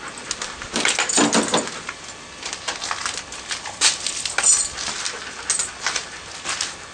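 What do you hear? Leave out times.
Footsteps scuffing and crunching over debris on a littered floor.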